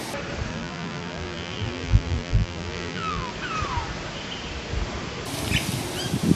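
Two quick falling chirps about three seconds in, with a few shorter high chirps, over a steady outdoor background with a few brief low thumps.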